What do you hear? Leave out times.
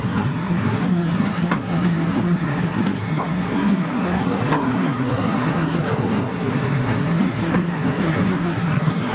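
Katoomba Scenic Railway carriage, a cable-hauled incline railway, running steadily as heard from inside the carriage: a constant low rumbling drone.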